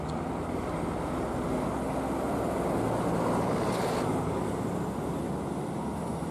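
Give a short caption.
Heavy TATA tractor-trailer's diesel engine running as it pulls a heavy load slowly past, with road traffic noise.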